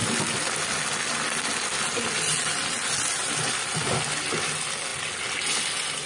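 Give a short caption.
Pork and instant noodles sizzling steadily in a pot on the stove while a wooden spatula stirs them.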